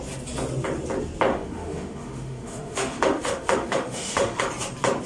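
Kitchen knife chopping an onion on a plastic cutting board: sharp knocks of the blade against the board. There are a few spaced knocks at first, then a quicker run of about four a second from about two and a half seconds in.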